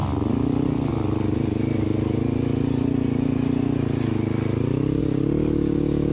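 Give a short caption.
Dirt motorcycle engine running hard under load on sand, its revs rising and falling again and again.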